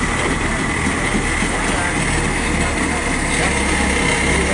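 Small crawler bulldozer's diesel engine running steadily under work, with a thin steady high tone through it.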